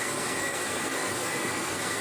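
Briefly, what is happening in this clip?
Laser engraving machine running through a raster engraving job: a steady rush of air from its fans and blowers, with a faint steady high whine.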